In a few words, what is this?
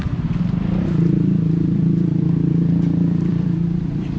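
vehicle engine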